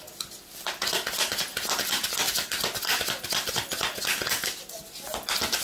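A deck of tarot cards being shuffled by hand: a rapid, irregular run of light card clicks and flicks.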